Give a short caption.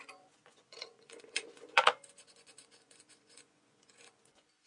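Bench grinder being taken apart by hand: a screwdriver turning out screws and metal guard parts and fittings clicking, scraping and clinking, with two sharp metal knocks.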